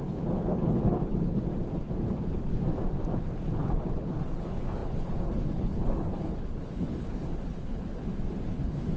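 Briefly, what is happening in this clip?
Rolling thunder from a supercell thunderstorm, rumbling on without a break and swelling louder at irregular moments.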